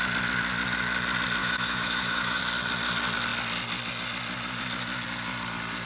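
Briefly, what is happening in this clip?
Bicycle-mounted 80cc two-stroke engine kit idling, shaking and rattling the bike.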